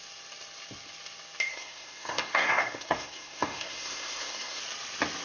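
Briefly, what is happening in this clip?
Chopped onion sizzling in hot olive oil in a stainless steel saucepan, a steady hiss.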